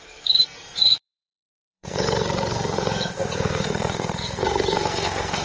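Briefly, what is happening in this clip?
Horses neighing and whinnying in several long calls.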